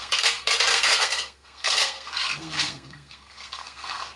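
Dry cat food scooped and poured into a bowl, the kibble rattling against the dish in several short bursts.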